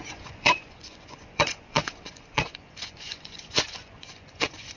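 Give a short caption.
Cleaver slicing garlic cloves on a round wooden chopping block.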